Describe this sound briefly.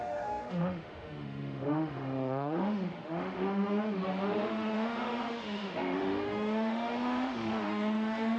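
Rally hatchback engines revving hard as the cars accelerate uphill one after another, the pitch climbing and dropping back at each gear change.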